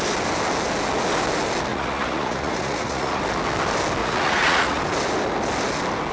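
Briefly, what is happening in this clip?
Steady rushing airflow noise on a small electric FPV plane's onboard microphone.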